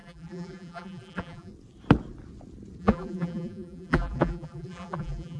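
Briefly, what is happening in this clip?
Footsteps on the snow-covered deck of a suspension footbridge.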